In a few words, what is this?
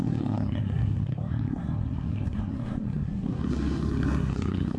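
motorcycle engine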